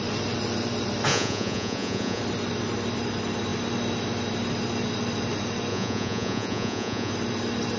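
Steady machine hum and hiss of a robot-arm laser welding station, with one short click about a second in.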